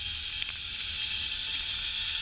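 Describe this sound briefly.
Zipline trolley pulleys running along the steel cable.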